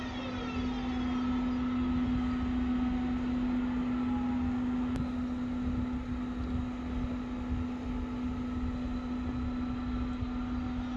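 Electric multiple unit train braking to a stop at a platform, its traction motor whine falling in pitch, then a steady electrical hum while it stands, with the whine rising again near the end as it creeps forward. A single sharp click sounds about five seconds in.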